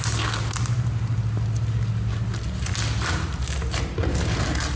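White fluffy slime topped with glitter being pressed and stretched by fingers, giving irregular crackling clicks and crinkles.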